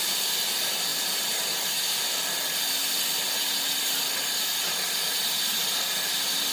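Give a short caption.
Shop vacuum running steadily: a continuous airy hiss that holds without a break.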